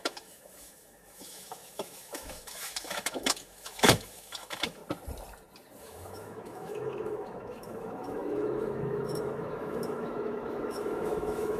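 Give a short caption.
Car driving onto a snow-covered lane.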